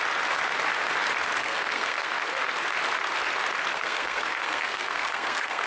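Large audience applauding, dense, steady clapping from a hall full of people.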